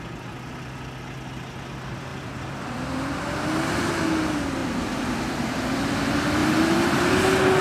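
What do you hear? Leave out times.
Semi trucks' diesel engines idling at a railroad crossing.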